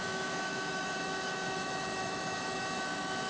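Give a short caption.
CNC wood lathe's router spindle milling spiral flutes into a turning wooden column: a steady high motor whine over the rough hiss of the bit cutting wood.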